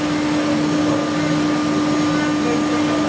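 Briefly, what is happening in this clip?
DMG Mori CNC milling machine running, its spindle driving a small end mill against a wooden workpiece: a steady whir with a constant pitched hum.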